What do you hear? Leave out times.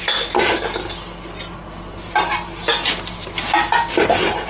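A carving knife cutting through a roast and knocking against a wooden cutting board, with the carving fork held in the meat. Scattered short clicks and scrapes.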